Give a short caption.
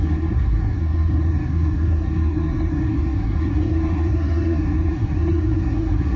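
Boeing 737-700's CFM56-7B turbofan at takeoff thrust, heard from the cabin beside the engine during lift-off and climb-out. It is a loud, steady drone: a deep rumble, a strong hum and a row of steady tones above it, the fan's buzzsaw.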